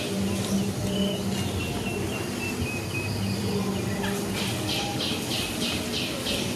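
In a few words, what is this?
chirping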